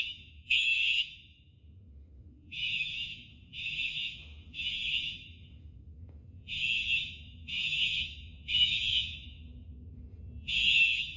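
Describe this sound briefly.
Simplex 4903-9417 TrueAlert horn strobes sounding a fire alarm evacuation signal in the temporal-three pattern: three short horn blasts.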